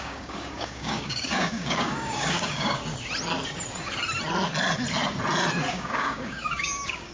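Long-tailed macaques calling: a series of short, noisy calls with a few gliding squeals, one clear squeal near the end.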